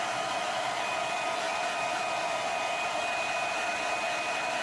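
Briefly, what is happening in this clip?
Hand-held hair dryer running on its cool setting: a steady blowing rush with a thin, high whine that holds unchanged throughout.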